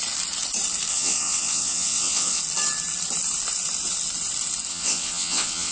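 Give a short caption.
Sliced onions sizzling in hot oil in a steel kadai, with scattered clicks and clatters as they are stirred.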